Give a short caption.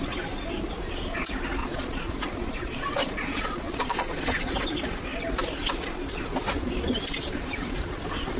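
Birds cooing steadily in the background, with scattered small clicks and scrapes of hilsa fish being cut on a boti blade.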